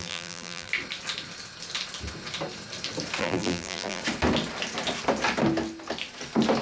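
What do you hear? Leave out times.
Water running from a bathtub faucet with a steady hiss, with splashing and irregular knocks and bumps as a young raccoon scrambles about in the wet tub and a plastic basin.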